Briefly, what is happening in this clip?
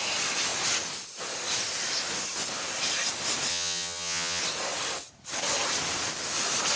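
Compressed-air blow gun hissing steadily as it blasts over a freshly cleaned truck engine, cut by a few short breaks where the trigger is let go.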